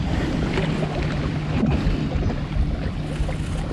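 Small waves lapping at the lake shore and wind on the microphone, with a low steady hum underneath and one short faint sound about two seconds in.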